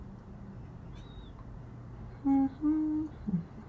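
A person briefly humming two short notes, the second a little higher and longer, a little past halfway through, over near-silent room tone.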